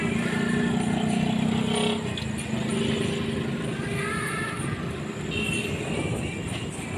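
Motorcycle engine running at a steady speed while being ridden along a town road, with road and traffic noise around it.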